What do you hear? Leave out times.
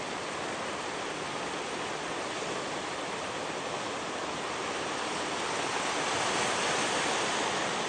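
Ocean surf breaking.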